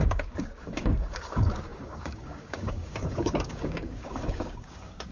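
Dull thumps and knocks on a small fishing boat, three loud ones in the first two seconds, then smaller knocks over water and wind noise.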